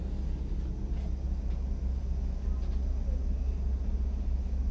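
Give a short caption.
Steady low rumble of a Boeing 787-9 airliner cabin on the ground, with engines and air systems running, heard from a window seat.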